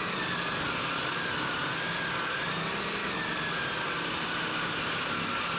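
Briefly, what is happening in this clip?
Racing power boat's engine running hard at speed, its pitch wavering up and down as the throttle and load on the hull shift, over a constant loud rush of wind and water.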